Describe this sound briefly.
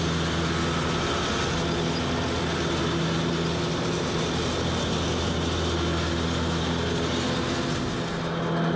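Toro Groundsmaster 7210 zero-turn mower's engine running steadily under load with its rotary cutting deck, a continuous mechanical hum and whir.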